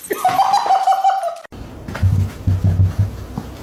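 People laughing: a high-pitched laugh for the first second and a half, then, after a sudden cut, a deeper laugh in short pulses.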